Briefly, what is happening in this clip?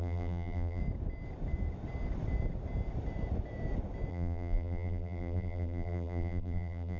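Paragliding variometer beeping in a run of short, even, high-pitched pulses that drift slightly up and down in pitch, the tone a vario gives while climbing in lift.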